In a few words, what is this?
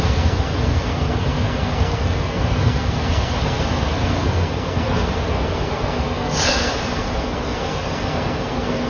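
light rail train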